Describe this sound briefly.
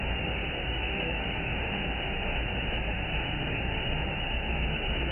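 Honeybees massed at a wooden hive entrance, heard as a steady, even buzzing hiss with no distinct pitch.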